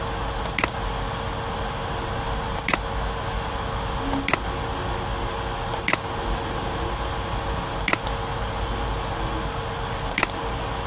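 Computer mouse button clicking, seven single sharp clicks at uneven gaps of one to two seconds, over a faint steady hum.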